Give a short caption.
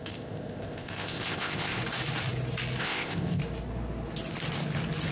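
Aluminium foil crinkling under a glazed ham as a knife saws slices from it.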